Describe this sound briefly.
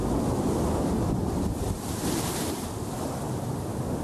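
Choppy sea surf washing and breaking against a rocky shore.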